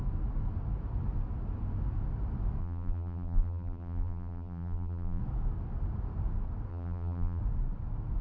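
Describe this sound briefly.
Steady low rumble inside the cabin of a 2020 Honda Pilot Touring AWD cruising on a highway: tyre and road noise with its 3.5-litre V6 running underneath.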